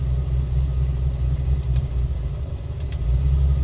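Turbocharged car engine idling at just under 1,000 rpm: a steady low rumble. A few light clicks come in the second half.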